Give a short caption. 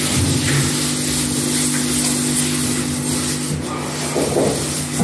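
Ceramic wall tiles scrubbed by hand, a rough rubbing hiss in uneven strokes, with a steady low hum underneath.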